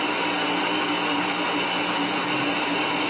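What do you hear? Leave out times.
Electric countertop blender running steadily at full speed, blending pineapple, apple and banana peel with water into juice.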